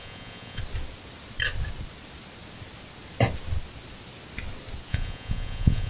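Sparse clicks and light taps of a screwdriver and fingers on the metal chassis and board of an opened PC switching power supply as its screws are worked loose. Two sharper clicks, the first about a second in and the second about two seconds later, with fainter ticks and soft knocks after.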